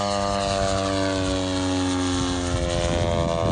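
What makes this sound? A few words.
model airplane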